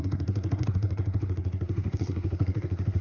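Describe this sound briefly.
Yamaha R15 V3's single-cylinder four-stroke engine idling steadily, a rapid even pulsing.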